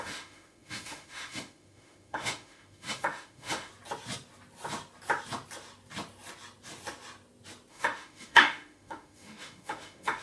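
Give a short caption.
Kitchen knife cutting bell pepper on a wooden cutting board: irregular taps of the blade on the board.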